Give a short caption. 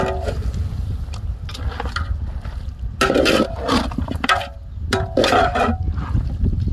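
Raw mutton pieces frying in hot oil with onions and green chillies.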